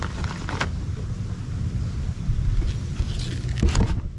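Handling sounds as fingers work a shrimp bait onto a small circle hook, over a low outdoor rumble. There are a few faint ticks and then two sharp clicks close together near the end.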